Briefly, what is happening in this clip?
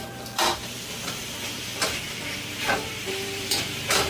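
Stir-frying beef strips with bell peppers and onion in a nonstick wok, tossed with a red plastic slotted spatula: about a dozen irregular knocks and scrapes of the spatula against the pan, over a light sizzle.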